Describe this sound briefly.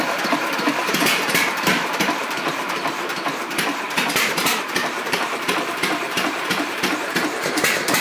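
John Deere 1.5 hp single-cylinder hit-and-miss engine running.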